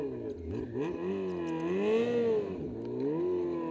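Snowmobile engine running under a varying throttle, its pitch falling and rising several times. It climbs to a high point a couple of seconds in, drops, then rises again and holds steady near the end.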